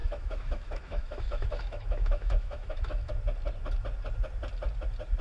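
Miniature 15-inch-gauge Pacific steam locomotive Green Goddess running at low speed, with a steady quick beat of about six pulses a second over a low rumble of the moving engine.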